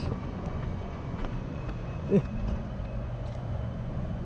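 An engine or motor running with a steady low hum, with faint scattered clicks. A short pitched sound about two seconds in is the loudest moment.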